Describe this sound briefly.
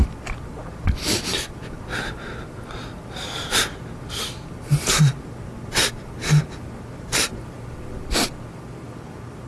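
A man's shaky breathing while crying: many short sniffs and sharp intakes of breath at irregular intervals.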